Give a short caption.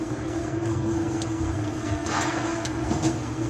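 A steady machine hum runs underneath, with a few light metallic clicks and taps as a chrome-plated sink drain trap and its slip nuts are handled and tightened by hand.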